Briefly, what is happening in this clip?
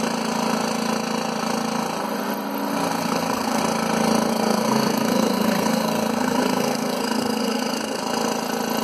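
Scroll saw running steadily, its reciprocating blade cutting through MDF along a paper-template letter outline, the cutting sound rising and falling a little.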